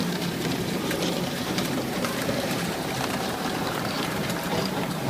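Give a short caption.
Model steam locomotive and coaches running on a model railway: a faint steady whir with many small clicking and crackling sounds of wheels on the track.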